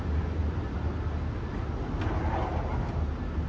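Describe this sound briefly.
Steady low vehicle rumble.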